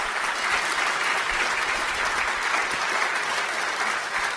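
Audience applause: many people clapping steadily, with no break.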